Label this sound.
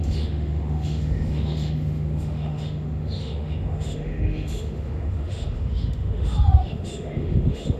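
songbird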